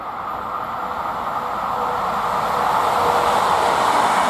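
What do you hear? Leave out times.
A train approaching on the line.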